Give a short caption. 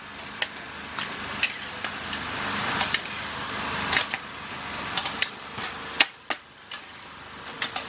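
Metal ladles clanking and scraping against a large steel wok as fried vermicelli is tossed.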